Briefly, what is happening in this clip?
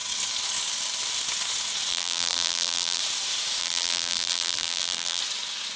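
Drained, boiled white asparagus pieces frying loudly in hot oil with garlic in a non-stick pan, a steady high sizzle as they are stirred with a wooden spoon.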